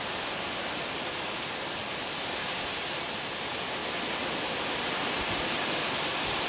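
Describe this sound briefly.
Wind outdoors.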